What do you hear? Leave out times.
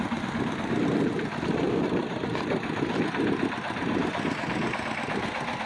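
Kubota RT120 two-wheel walking tractor's single-cylinder diesel engine running steadily while it pulls a trailer loaded with rice sacks.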